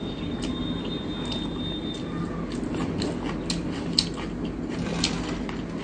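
Close-up chewing of a mouthful of rice and curry, with wet mouth clicks and the soft squish of fingers mixing rice and curry on a steel plate. One sharper click stands out a little under four seconds in.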